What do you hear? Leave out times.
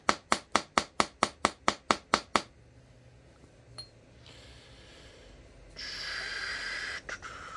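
Flint being knapped with antler tools.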